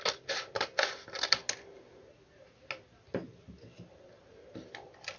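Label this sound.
scissors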